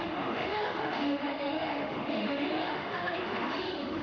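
Speech only: voices talking over microphones and a PA in a large hall, at times overlapping into chatter.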